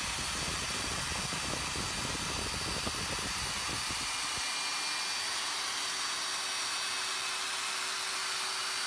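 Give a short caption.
A table saw runs and rips a narrow wooden strip, the pitch of the blade shifting as the wood feeds through.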